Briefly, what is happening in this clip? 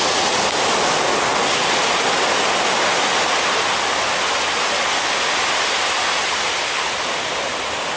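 Small waves breaking and washing up a sandy beach.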